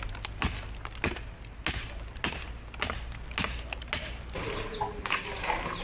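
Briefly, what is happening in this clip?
A machete chopping into the trunk of a jatobá tree to cut away its bark.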